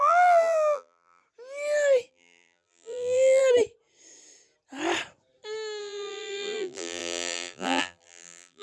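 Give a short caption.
An injured person wailing and crying out in pain while their wounds are cleaned and dressed.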